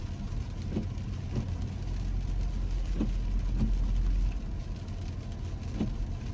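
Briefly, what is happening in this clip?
A car driving on a wet road, heard from inside the car: a steady low road and engine rumble with raindrops tapping on the windshield.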